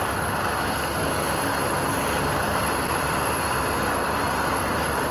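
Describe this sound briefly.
Helicopter running on the deck with its rotors turning: a loud, steady turbine whine over continuous rotor noise.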